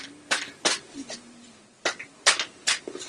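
Tarot cards being handled on a table, a string of soft, irregular clicks and taps.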